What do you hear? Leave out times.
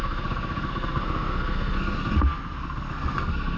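Dirt bike engine running at a steady low speed, with a few sharp knocks.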